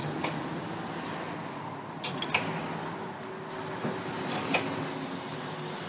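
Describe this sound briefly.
Scattered metal clicks and clinks from parts being handled at the rear wheel axle of an electric scooter during wheel removal, over a steady background hum.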